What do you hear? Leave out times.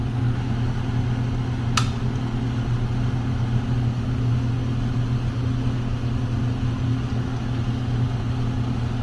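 Steady low motor hum of shop background, unchanging throughout.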